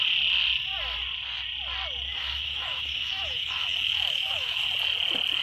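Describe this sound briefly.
A dense chorus of frogs calling over a pond filled by heavy rain.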